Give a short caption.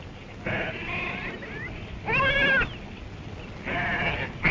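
A goat bleating several times, each call short with a wavering, quavering pitch.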